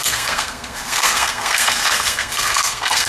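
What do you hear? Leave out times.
Aluminium foil vapour-barrier tape crinkling and crackling as it is handled and pressed down along the insulation board joints.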